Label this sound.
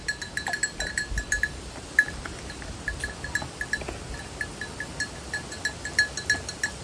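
animal bell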